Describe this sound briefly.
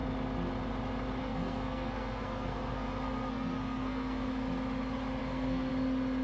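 Diesel truck engine running steadily at raised revs, with the silo tanker's compressor blowing air for a wood-pellet delivery: a loud, even drone.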